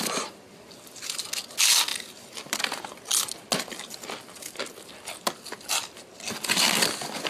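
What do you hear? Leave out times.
Loud eating close by: a snack wrapper or bag crinkling and tearing, with crunchy chewing, in irregular bursts.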